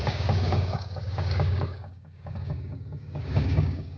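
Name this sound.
wind and waves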